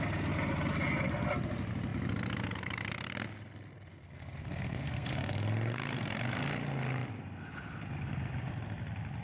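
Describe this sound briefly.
Motorcycle engine revving up and down again and again under throttle.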